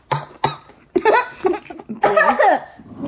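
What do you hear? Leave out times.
Young girls coughing several times in sharp bursts, with wordless voiced cries between the coughs, from the burn of spicy Takis Blue Heat rolled tortilla chips.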